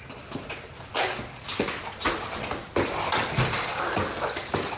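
Irregular knocks and taps from children playing with plastic toys on a concrete driveway, about a dozen at uneven spacing.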